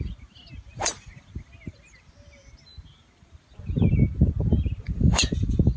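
Golf club striking the ball on two full swings, each a single sharp crack, about four seconds apart. A low rumble runs under the second strike.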